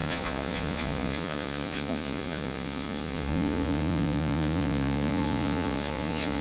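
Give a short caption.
Engine of a hydraulic car crusher running under load as the press flattens stacked cars, with a steady hum over a wavering, labouring engine note and scattered cracks of crumpling metal.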